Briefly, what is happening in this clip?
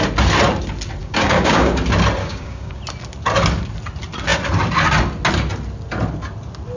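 Rusted sheet metal on the nose of a 1958 VW bus being worked loose by hand: irregular scrapes, creaks and knocks that come in uneven bursts.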